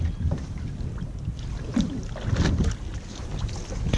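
Wind buffeting the microphone on a small boat, with water against the hull as a rope is hauled in over the side. A few sharp knocks of gear against the boat come near the end.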